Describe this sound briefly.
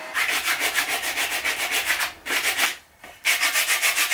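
Wood being sanded by hand with a sanding block.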